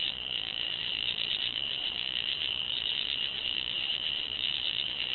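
Steady, dense chorus of night insects trilling continuously.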